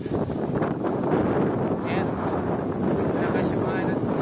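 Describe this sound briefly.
Rough, choppy waves breaking and washing against a concrete seawall, with strong wind buffeting the microphone.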